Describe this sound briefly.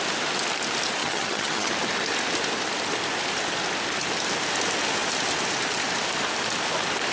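Steady rain falling on a pond's water and lily pads.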